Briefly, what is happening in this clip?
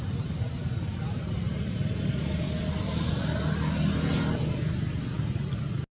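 Outdoor background noise: a steady low rumble like motor traffic.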